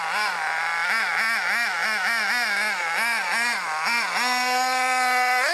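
Hobao Hyper ST truggy's Mac28 nitro engine, tuned slightly rich, revving in quick throttle blips of about three a second. Then it is held at a steady high pitch and climbs sharply near the end as the truck takes off over a jump.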